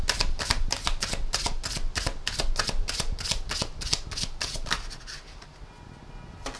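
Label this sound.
playing cards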